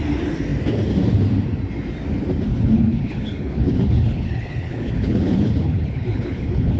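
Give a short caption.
Freight cars of a long Union Pacific double-stack container train rolling past, with a steady rumble and rhythmic clatter as the wheels cross the rail joints. A few brief high wheel squeals cut in.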